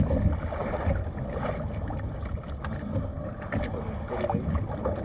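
Steady noise aboard a small outrigger fishing boat at sea: wind and water with a low rumble. Light scattered knocks and rustles come from a gill net being hauled in by hand over the side.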